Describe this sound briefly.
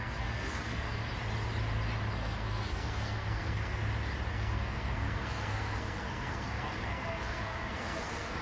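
Outdoor background noise.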